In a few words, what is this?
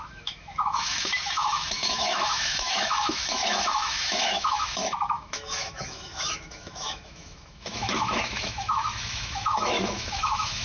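frying food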